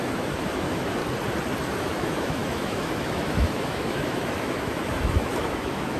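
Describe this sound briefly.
Ocean surf washing in over a shallow sandy beach at the water's edge.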